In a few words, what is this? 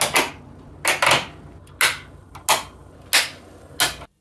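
LEGO bricks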